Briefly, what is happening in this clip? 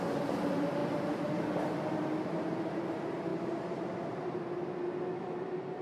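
Electric train pulling out of the station.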